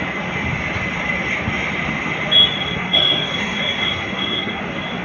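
Combine harvester engine running steadily, with the tractor alongside, just as the unloading of paddy into the trolley finishes. From about halfway in, a run of short high-pitched peeps comes about twice a second.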